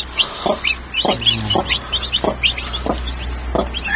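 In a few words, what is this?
hen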